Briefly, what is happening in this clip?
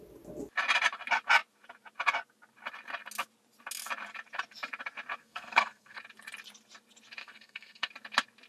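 Small coloured pebbles in a glass jar crunching and rattling against the glass as lucky bamboo stalks are pushed and twisted into them, in irregular scratchy bursts.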